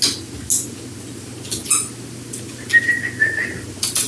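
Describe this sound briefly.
Brittany puppies at play.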